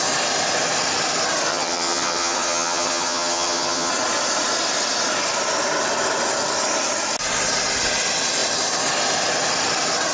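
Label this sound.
gas burner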